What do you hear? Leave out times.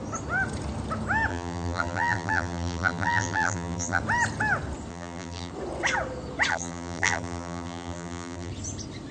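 Caged quails chirping.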